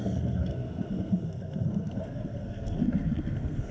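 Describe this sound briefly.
Muffled underwater sound picked up inside a camera housing on a scuba dive: a steady low rumble of water.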